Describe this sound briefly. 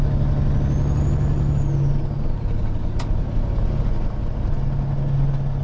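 Peterbilt 379's diesel engine running at highway cruise, heard from inside the cab: a steady low drone with a faint high whine that slowly climbs.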